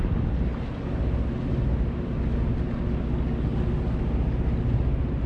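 Steady low rumble of a party fishing boat's engine running, with a short click near the end.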